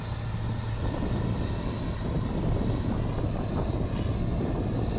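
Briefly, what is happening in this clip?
Heavy diesel engines of a Kirovets K-700A tractor and a Cat Challenger MT765 track tractor working hard under load, pulling a bogged trailer out of the mire. A steady, loud low drone carries a faint high whine that rises and falls with the revs.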